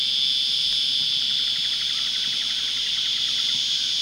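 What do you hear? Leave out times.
A steady, high-pitched insect chorus.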